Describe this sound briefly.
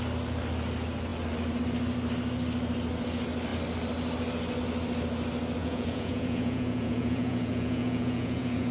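Wood chipper's engine running steadily with a low, even drone.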